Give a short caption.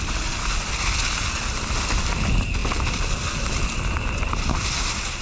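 Wind rushing over an action-camera microphone during a mountain bike ride, with steady tyre noise and scattered small clicks and rattles from the bike over the trail.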